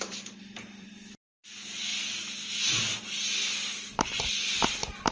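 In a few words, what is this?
sanding sponge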